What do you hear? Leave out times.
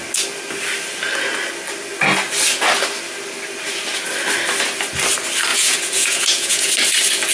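Magnets clicking against a stainless-steel fridge door as sheets of paper are pinned up, with paper rustling between the clicks. A steady hum runs underneath.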